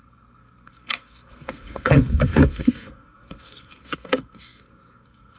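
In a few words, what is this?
paper handling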